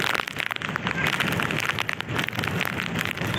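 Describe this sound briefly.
Heavy rain, with dense close raindrop hits pattering on the phone and plastic raincoat and wind buffeting the microphone.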